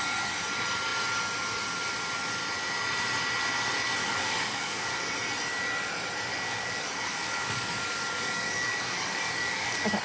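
Embossing heat tool blowing hot air with a steady high whine as it melts white embossing powder on a card. It is switched off near the end.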